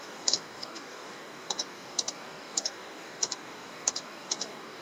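Computer mouse button clicking about seven times, each click a quick press-and-release pair, spaced roughly half a second to a second apart.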